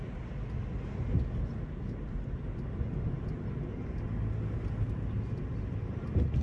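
Steady low rumble of a car driving, with tyre and engine noise heard from inside the cabin. There are two brief louder thumps, about a second in and near the end.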